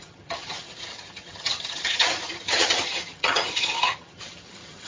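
A clear plastic bag crinkling and rustling in irregular bursts as hard plastic toy castle parts are pulled out of it, with light clicks of the plastic pieces against each other.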